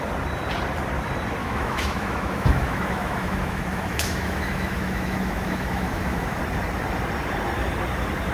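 Steady low rumble of vehicle and traffic noise at a gas station forecourt, with one short thump about two and a half seconds in and a few faint clicks.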